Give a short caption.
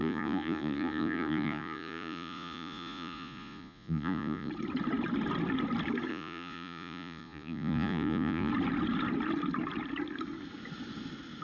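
Scuba diver breathing through a regulator underwater.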